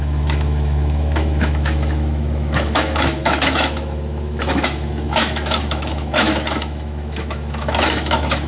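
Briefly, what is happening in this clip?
Yanmar mini excavator's diesel engine running steadily.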